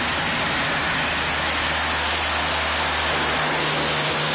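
LHB coaches of an express train rolling past a station platform: a loud, steady rush of wheels on rail with a low hum underneath.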